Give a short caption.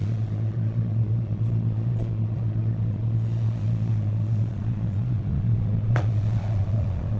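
Elevator car riding up, a steady low hum inside the cab.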